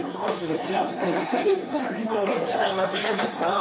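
Chatter of several people talking over one another.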